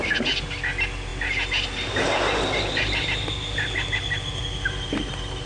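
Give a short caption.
Night chorus of frogs and insects: a steady high trill under clusters of short, repeated chirping clicks.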